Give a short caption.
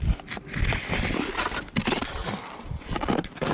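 Jacket fabric rustling against the camera while skis and boots crunch and scrape in snow, in irregular bursts.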